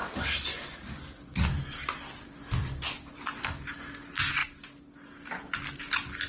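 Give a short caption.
Hand tools being taken out of a soft fabric tool bag and set down on a table: irregular clinks and knocks of metal tools, with rustling of the bag and its paper wrapping.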